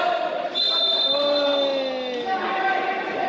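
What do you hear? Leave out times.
Basketball bouncing on a hard indoor court in a large, echoing hall.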